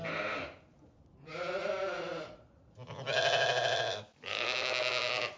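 Sheep bleating: about five long, wavering bleats one after another, each lasting about a second.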